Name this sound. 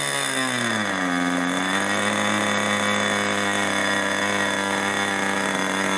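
model engine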